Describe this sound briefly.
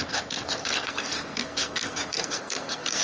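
Scissors snipping through thin paperboard, a quick run of short cuts working around a small circle.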